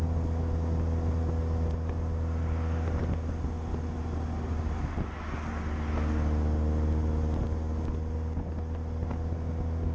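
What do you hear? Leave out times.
Supercharged 1.6-litre Mazda Miata inline-four (Jackson Racing M45 supercharger) pulling through the gears, heard from inside the open-top cockpit.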